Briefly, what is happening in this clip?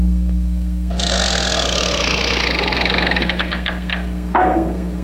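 Moviola running with a steady motor hum, playing back a bicycle freewheel's clicking.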